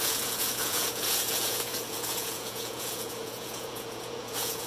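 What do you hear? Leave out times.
Clear plastic bag of small diamond-painting drill packets rustling and crinkling as it is handled.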